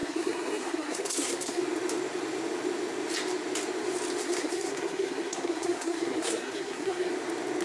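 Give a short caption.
Handheld vegetable peeler scraping strips off a raw carrot in a series of short, irregular strokes, over a steady hum.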